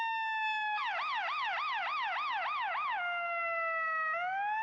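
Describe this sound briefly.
Fire engine siren wailing, its pitch sliding slowly down.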